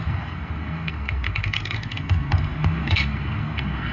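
Utility knife blade cutting and shaving the tip of a reed calligraphy pen: a run of small irregular clicks and scrapes, with one sharper snap about three seconds in.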